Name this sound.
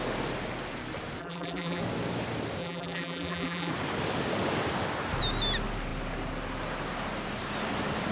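ocean surf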